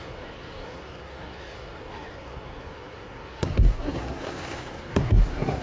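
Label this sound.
thump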